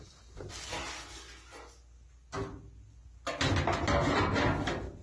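A sheet-metal rear access panel is handled and fitted back onto a dryer cabinet. It starts with faint scraping, then from about three and a half seconds in comes a run of knocks and rattles as the panel is pressed into place.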